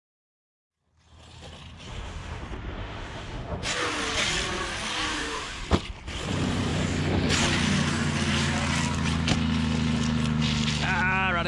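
Motor running over dirt with wind and ground noise. There is a sharp knock about halfway in, after which it settles into a steady low hum.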